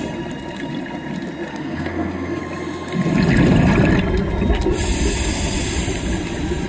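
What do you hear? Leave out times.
Scuba regulator breathing heard underwater.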